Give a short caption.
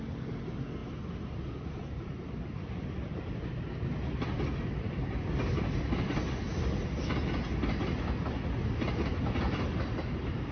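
Electric commuter train running slowly over the station tracks, a steady low rumble with its wheels clacking over rail joints and points.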